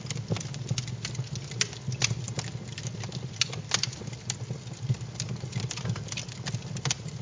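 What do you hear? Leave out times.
Wood fire crackling in a fireplace: irregular sharp pops and snaps over a low, steady hum.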